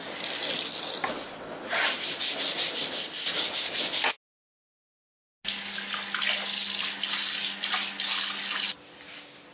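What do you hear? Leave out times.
Stiff brush scrubbing a soapy black kitchen sink basin in quick, rhythmic back-and-forth strokes, with water in the sink.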